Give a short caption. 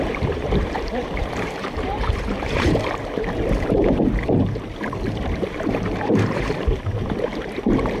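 Water washing and splashing along the hull of a large canoe as a crew paddles it, heard from just above the waterline.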